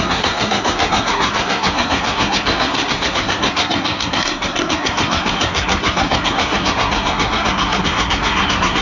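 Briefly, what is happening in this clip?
Single-cylinder diesel engine of a homemade mobile circular-saw rig running steadily, with an even, rapid beat of firing strokes.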